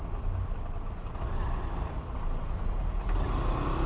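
Single-cylinder four-stroke Honda motorcycle engine running at low speed while crawling between cars, with the idling engines and street noise of stopped traffic around it.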